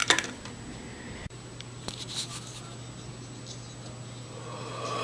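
A few quick clicks and rustles of handling in the first half second, then quiet room tone with a steady low hum. A faint pitched sound comes in near the end.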